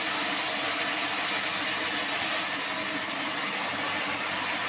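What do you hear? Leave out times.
Band sawmill running steadily as its blade cuts lengthwise through a large log: a continuous hiss over a steady machine hum.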